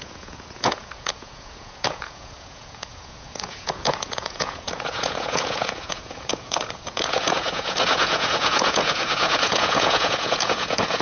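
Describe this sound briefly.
Jiffy Pop popcorn popping in its foil pan over a small camp stove flame.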